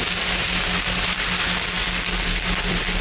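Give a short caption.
Fried rice sizzling steadily on a non-stick electric griddle plate.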